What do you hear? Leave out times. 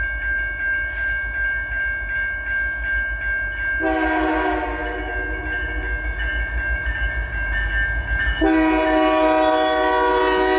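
A CN freight locomotive sounds its air horn for the crossing in two long chord blasts.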